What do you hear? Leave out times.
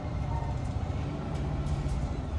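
Inside an Irisbus Citelis 18 articulated CNG bus on the move: a steady low rumble from the Iveco Cursor 8 engine and Voith automatic gearbox, with a whine whose pitch rises and falls several times as the bus gathers and loses speed.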